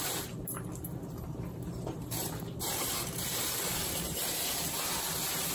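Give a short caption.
Two eggs frying in butter in a nonstick pan with a soft, uneven sizzle, mixed with crinkling of plastic packaging and small clicks as cheese slices are handled.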